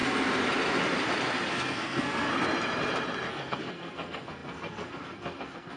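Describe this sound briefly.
Class 52 two-cylinder 2-10-0 steam locomotive 52 1360-8 passing close by with a train of gravel hopper wagons.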